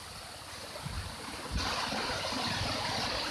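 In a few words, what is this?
floodwater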